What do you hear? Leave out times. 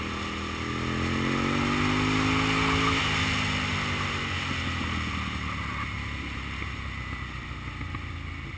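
Aprilia Tuono motorcycle's 60-degree V-twin engine pulling hard through a run of curves.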